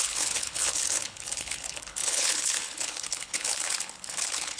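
Packaging of a sticker kit crinkling and rustling as it is opened by hand, in irregular handfuls with short pauses.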